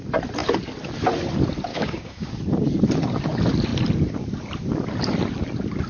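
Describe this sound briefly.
Wind gusting on the microphone over water lapping at a small open boat's hull, with a few light knocks.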